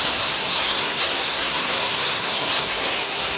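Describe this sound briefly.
Hand-turned stone grinder grinding soaked rice into batter: the oval stone pestle turning in the stone mortar with a steady, wet gritty swishing.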